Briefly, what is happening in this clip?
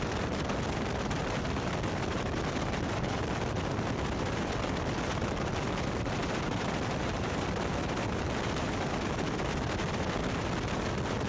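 Caterham race car at speed on track, heard from a camera on its open cockpit's roll bar: a steady, rough rush of wind buffeting the microphone.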